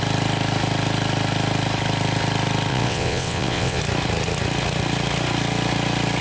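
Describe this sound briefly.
Briggs & Stratton 190cc single-cylinder pressure-washer engine running, its speed and note changing a few times.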